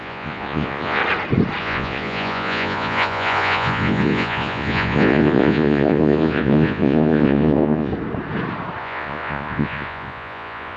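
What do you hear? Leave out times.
QantasLink Dash 8 Q400 turboprop landing: its Pratt & Whitney PW150A engines and six-bladed propellers give a steady rush of propeller and engine noise.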